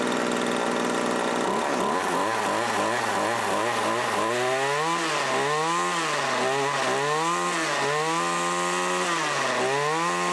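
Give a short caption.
Homelite two-stroke string trimmer engine running on petrol mixed with about 10% rapeseed oil in place of two-stroke oil.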